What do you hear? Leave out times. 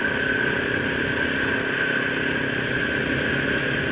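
Kawasaki Ninja 300's parallel-twin engine running at a steady cruise, heard from the rider's position over an even rush of road and wind noise, with a steady high-pitched whine throughout.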